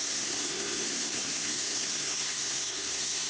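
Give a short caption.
N-gauge model trains, Tokyu 5000 and 5050 series, running on canted double-track rail: a steady hissing rattle of small motors and wheels on the track.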